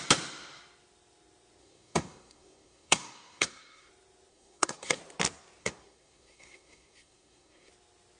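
Ball-peen hammer tapping a key into the keyway of a John Deere mower deck spindle shaft: sharp metal-on-metal knocks, each with a short ring. Two quick taps come at the start, three spaced taps follow, then a run of four taps about four and a half seconds in, and after that only faint handling of the hub.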